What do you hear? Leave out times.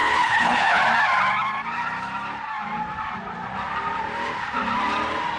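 A car doing donuts on asphalt: tyres squealing with a wavering high screech over an engine held at high revs, the whole sound swelling and fading as the car circles.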